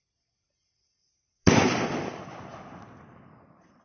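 A jumbo kwitis skyrocket bursting high in the air: a single sharp bang about one and a half seconds in, followed by a long rolling echo that fades away over about two seconds.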